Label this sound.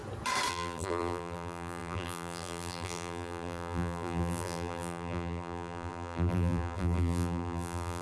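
safety razor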